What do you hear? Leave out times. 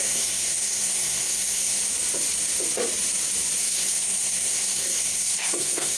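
Steady hiss from a two-burner gas stove, one burner flaming with no pan on it and a pot cooking on the other.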